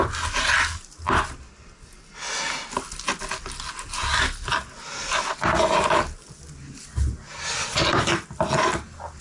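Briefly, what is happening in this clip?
Kitchen knife slicing raw pork chops on a wooden cutting board: irregular strokes of the blade through meat and fat, with occasional sharper knocks of the knife on the board.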